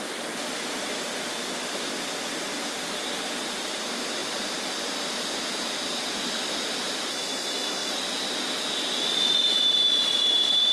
Parque da Cantareira - Núcleo do Engordador - Trilha da Cachoeira - ii
register of activity